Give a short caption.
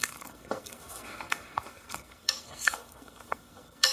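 A person chewing and biting mouthfuls of shepherd's pie, with wet mouth noises and scattered short clicks, and now and then a fork touching the plate.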